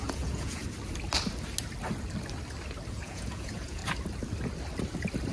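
Creek water trickling, with a sharp click about a second in and a smaller one just after.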